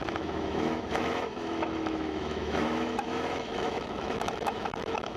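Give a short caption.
Onboard sound of a Formula Vee race car's air-cooled Volkswagen flat-four engine at racing speed, its revs repeatedly climbing and dropping as the driver works through the gears, over a steady rush of noise.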